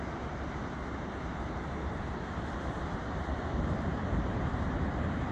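Steady noise of ocean surf breaking and washing up the beach, with wind buffeting the microphone.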